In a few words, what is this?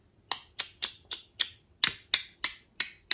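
budgerigar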